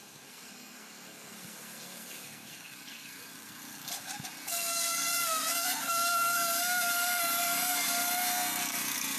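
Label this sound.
motorised bicycle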